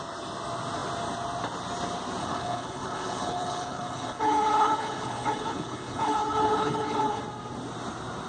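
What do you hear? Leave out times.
WDP-4 EMD diesel locomotive's horn sounding over the steady rumble of the running train.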